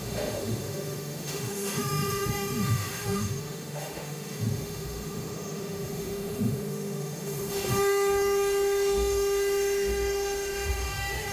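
2.2 kW CNC router spindle running at a steady high whine while its 3 mm bit engraves aluminium composite panel. The axis motors add lower tones that rise and fall as the gantry moves, and the sound gets louder, with more low rumble, about seven and a half seconds in.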